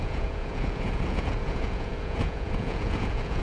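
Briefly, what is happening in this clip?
Motor scooter riding at cruising speed: the small engine and drive run steadily with a thin high whine over them, and wind rushes over the microphone.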